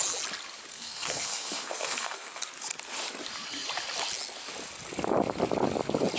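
Soft water sounds and small knocks around an inflatable boat while a hooked fish is played on a bent spinning rod, with a burst of jacket-sleeve fabric rustling against the microphone about four and a half seconds in.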